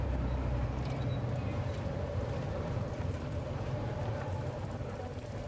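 Roadside traffic noise: a steady rumble of passing vehicles, heaviest in the first second and a half, over a constant hum, with a few faint ticks.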